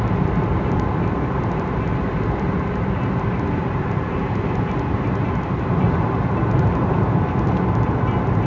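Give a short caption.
Steady road and engine noise inside a moving car's cabin at speed on a dual carriageway.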